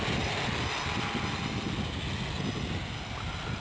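Electric motors and propellers of a radio-controlled hexcopter running on a 3-cell LiPo battery, a steady buzzing whir as it hovers low. It fades slightly as it drifts away.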